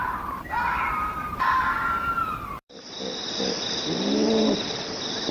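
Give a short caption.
Fox calls, high whining calls that fall in pitch.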